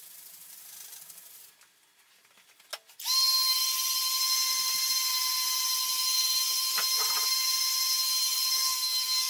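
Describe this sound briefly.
A small pad scrubbing across a silkscreen's mesh, a hiss in strokes with brief pauses, as the drawing fluid is washed out through the screen filler.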